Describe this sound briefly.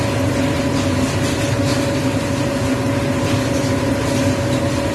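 Steady machine hum with a constant whine, over faint scrapes and taps of a wooden spatula stirring squid in a wok.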